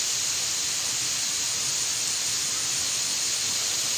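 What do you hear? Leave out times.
Creek-side outdoor ambience.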